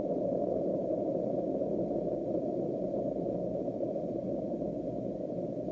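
Deep, muffled rumble of a huge explosion, a steady low roar with no high sound in it, slowly fading.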